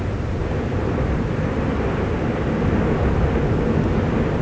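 Steady low rumbling roar of an erupting volcano, a continuous deep noise with no separate bangs.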